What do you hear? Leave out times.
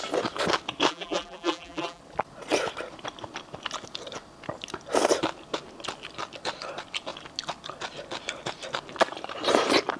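Close-miked eating sounds: a person biting and chewing wide noodles and other pieces from a spicy red stew, in irregular bursts of wet, crunchy mouth noise.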